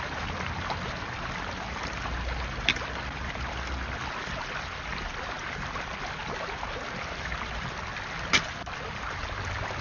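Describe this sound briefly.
Steady rushing of a nearby stream.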